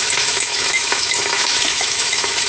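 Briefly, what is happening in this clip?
Sliced onions sizzling in hot cooking oil in a stainless-steel pot: a steady hiss with many small pops and crackles throughout.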